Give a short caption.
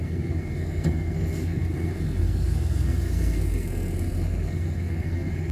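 Heavy diesel earthmoving machinery running, a steady low engine rumble.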